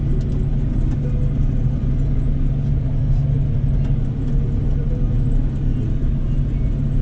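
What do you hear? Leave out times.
Claas Dominator Mega 208 combine harvester's engine and machinery running steadily, heard from inside the cab while it travels along a track.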